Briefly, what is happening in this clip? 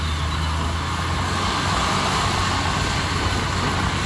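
Tractor diesel engine running steadily under load, pulling a mounted reversible plough through wet, heavy ground.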